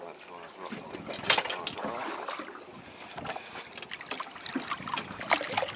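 Water lapping against the side of a small boat, with a few sharp knocks and clicks about a second in and again near the end.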